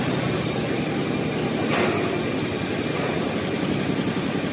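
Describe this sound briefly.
Richpeace CNC heating-wire sewing machine running, its sewing head stitching at a fast, even rate over a steady mechanical hum.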